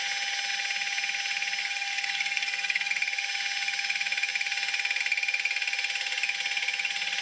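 Warco WM240B benchtop lathe running with its faceplate set up as a fly cutter, skimming the sawn end of a mild steel bar. It makes a steady high whine with a faint, even, repeating pulse underneath.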